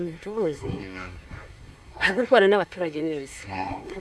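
Speech: a woman talking.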